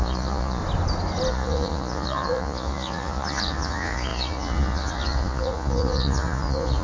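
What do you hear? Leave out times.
Birds chirping and calling again and again over a steady low rumble.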